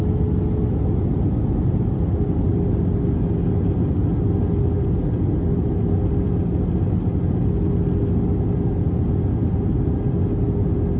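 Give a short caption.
Cabin noise of an Airbus A320-family airliner in flight: a constant roar of jet engines and rushing air with a steady droning tone running through it.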